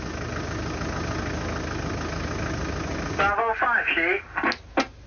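A car engine idling steadily with a low rumble. About three and a half seconds in, a short voice message comes over a two-way taxi radio.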